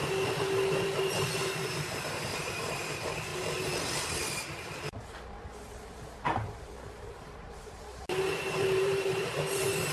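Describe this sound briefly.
Table saw cutting through wooden boards in several passes, a steady high whine over the cutting noise, with quieter gaps between cuts and a sharp click in one of them.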